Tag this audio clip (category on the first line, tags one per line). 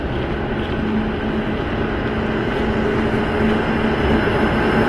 Sound effects > Vehicles
tramway
tram
field-recording
city
transportation